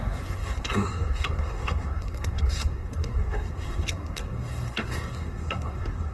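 Small metal clicks and rattles of a compression tester's gauge being coupled to the test hose threaded into a spark plug hole, with one sharp click about four and a half seconds in, over a steady low rumble.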